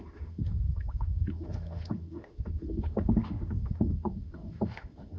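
Kayak being paddled: irregular knocks and clicks of the paddle and gear against the plastic hull, with splashes of the blades, over a steady low hum.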